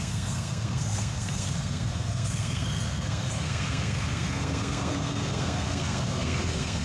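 Steady low background rumble with no clear separate events.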